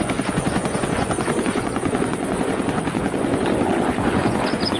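Helicopter with a two-blade main rotor running on the ground, the rotor beating in a fast, steady rhythm.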